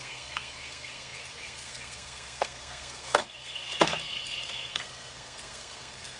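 A wooden fold-over picnic table being flipped into a bench: about four sharp wooden knocks as the tabletop is swung back into the backrest position and settles onto its frame, the loudest about four seconds in. A steady repeated chirping goes on in the background.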